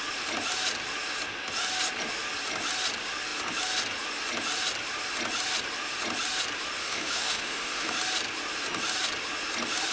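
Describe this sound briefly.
LogoJET flatbed inkjet printer printing.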